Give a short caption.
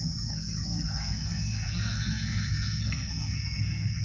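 Steady, high-pitched drone of insects, with scattered bird chirps and a low rumble underneath.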